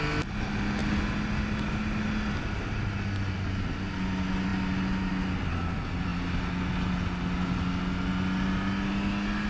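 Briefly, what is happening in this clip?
Yamaha motorcycle engine accelerating up through the gears.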